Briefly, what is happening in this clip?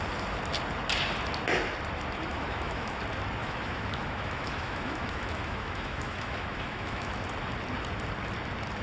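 A Japanese yumi longbow is loosed.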